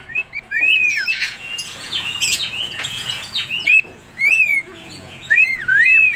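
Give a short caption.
Adult and baby cockatiels chirping: many short chirps that rise and fall.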